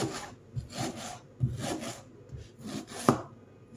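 A large kitchen knife slicing through an onion on a wooden cutting board in four slow, drawn strokes a little under a second apart. The last stroke ends in a sharp knock of the blade on the board near the end.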